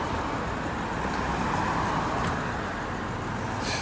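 Road traffic noise of cars driving past on the street, a steady rush of tyres and engines that swells a little in the middle.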